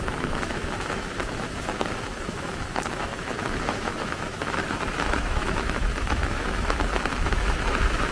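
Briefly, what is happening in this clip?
Steady rain falling.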